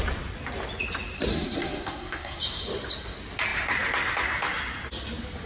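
Table tennis ball clicking off paddles and the table during a rally, a series of short sharp clicks at uneven spacing, with one loud hit about one and a half seconds in.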